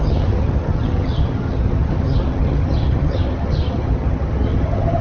Perugia, Italia - bamboo wood
a small bamboo wood, wind, leaves, birds, traffic
Perugia, Italy, May 2014